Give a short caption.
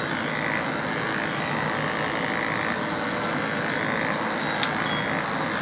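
Electric dog-grooming clippers running steadily as they are drawn down a small dog's side, cutting the coat.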